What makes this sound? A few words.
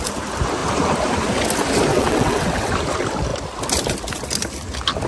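sea waves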